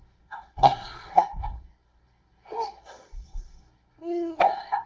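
A person coughing and choking in three bouts on a mouthful of dry ground cinnamon, the typical reaction in the cinnamon challenge.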